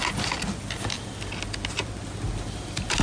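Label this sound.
screwdriver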